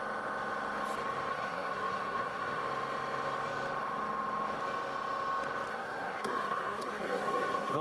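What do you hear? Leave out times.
Lodge & Shipley metal lathe running under power, turning down a hex-stock shaft, with a steady high whine made of several tones.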